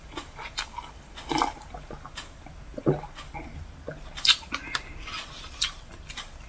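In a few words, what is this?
eating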